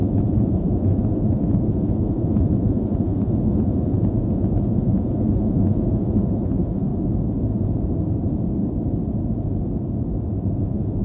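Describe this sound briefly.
Jet airliner cabin noise.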